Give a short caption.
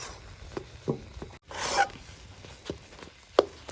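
Metal ladle stirring thick rice-flour dough in a metal kadhai, with irregular knocks and scrapes against the pan as the dough is worked until it stiffens.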